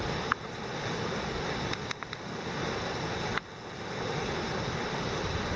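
Muddy flash-flood water rushing steadily down a desert wash, with a few small clicks about one and a half seconds in.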